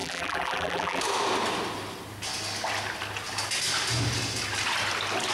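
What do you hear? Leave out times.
Whey sloshing and splashing in a copper cheese vat as the curd is gathered by hand and with a cloth drawn through it, with irregular swishes and streams of running liquid.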